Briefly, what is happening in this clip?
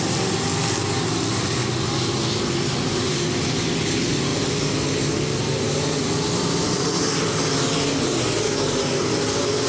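A field of USRA limited modified dirt-track race cars at racing speed, their V8 engines revving together in a loud, continuous drone whose pitch keeps rising and falling as the cars go through the turns and down the straights.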